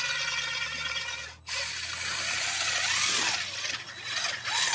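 Cordless impact driver spinning a brass wire brush inside a diesel engine's injector bore, scrubbing out crud. It runs steadily, cuts out for a moment about one and a half seconds in, then runs again in spurts with the speed rising and falling several times, and stops near the end.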